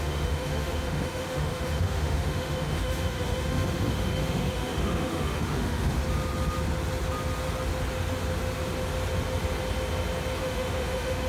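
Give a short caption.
Mobile snow melter and wheel loader running steadily and loudly, a constant hum tone over the machinery noise.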